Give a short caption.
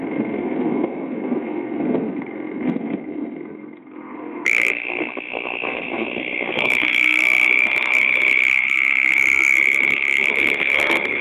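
Engine and road noise of a moving vehicle, heard from on board as it drives along a road.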